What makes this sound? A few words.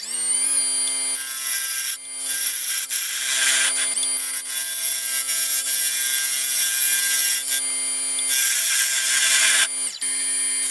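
wood lathe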